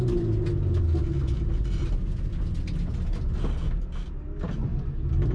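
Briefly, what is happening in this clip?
Honda D14A1 1.4-litre four-cylinder with twin carburettors, heard from inside the cabin, revving up and down hard.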